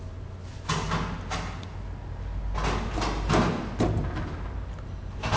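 Metal valve parts being handled and seated in a unit-pump valve lapping machine's holder: several short scraping and sliding noises, over a low steady hum.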